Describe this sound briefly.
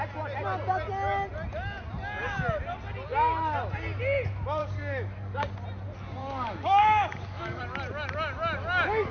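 Voices of spectators and coaches calling out across a floodlit flag football field, with no clear words, over a low steady hum.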